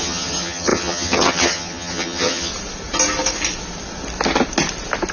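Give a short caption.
Shashlik sizzling over hot charcoal in a metal mangal: a steady hiss of fat cooking.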